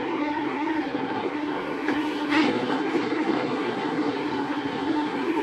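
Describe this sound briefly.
Waveforce 14 kg top-loading washing machine on its spin stage, the basket turning at speed: a steady motor whine of several held tones over a rushing hum.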